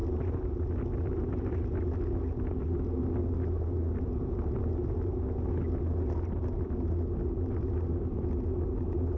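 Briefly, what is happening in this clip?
Steady low rumble of a road bike ride picked up by a GoPro action camera riding on the bike: road and tyre vibration with wind on the microphone, and a few faint ticks scattered through.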